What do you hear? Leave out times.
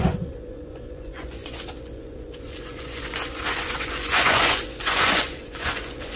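Plastic wrap crackling and rustling as it is peeled off a dye-soaked tie-dye bundle.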